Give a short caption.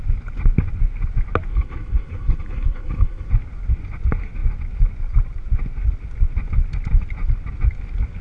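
Wind buffeting the microphone of a bike-mounted action camera over the rattle and tyre rumble of a mountain bike riding a bumpy dirt trail, with a few sharp clicks and knocks from the bike.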